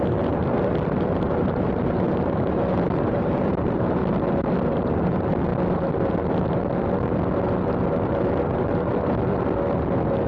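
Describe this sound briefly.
Twin Mercury OptiMax 300XS two-stroke V6 outboards running steadily at high speed, about 110 km/h, a loud even engine drone with the rush of wind and spray over the boat.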